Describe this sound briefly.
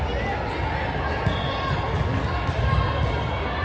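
Busy gym hall during volleyball warm-ups: many voices talking and calling out, volleyballs being hit and bouncing on the hardwood court, with short high sneaker squeaks several times, all in a large echoing hall.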